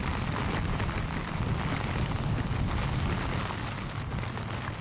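Heavy rain pelting down on the helmet-mounted camera and its external microphone, a dense hiss full of sharp drop hits, with a low rumble underneath; it eases slightly near the end.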